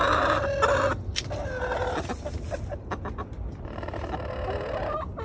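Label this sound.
chicken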